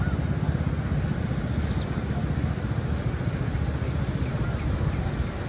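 Wind buffeting the microphone: a steady low rumble that rises and falls in small gusts.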